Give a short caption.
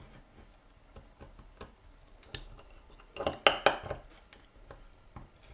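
A table knife sawing into a hard tennis-ball-shaped chewing gum ball on a plate, the blade scraping and clicking against the firm shell and the plate.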